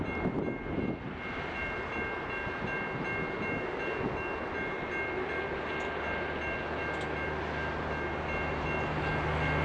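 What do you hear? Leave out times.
Railroad grade-crossing bell ringing in a fast, steady ding as the crossing activates and the gate arms lower.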